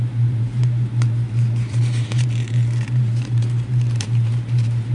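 Light clicks and crinkles of a toy's cardboard backing card and plastic packaging being handled, with a short rustle about two seconds in, over a loud low hum that pulses about four times a second.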